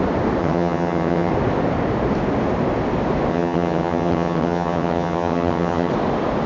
Jinhu Township, Kinmen County - At the beach
At the beach, Sound of the waves
Zoom H2n MS+XY
福建省, Mainland - Taiwan Border